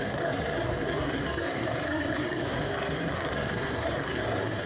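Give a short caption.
Two small air-cooled diesel engines on an outrigger fishing boat running together under load with a steady, knocking chug.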